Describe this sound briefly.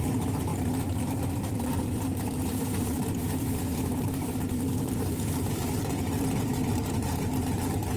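Drag-racing Chevrolet Camaro's engine idling loudly and steadily at the starting line.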